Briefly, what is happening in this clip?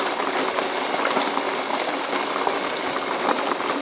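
Segway tyres rolling over a gravel path.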